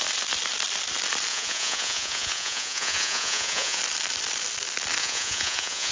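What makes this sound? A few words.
griddle sizzle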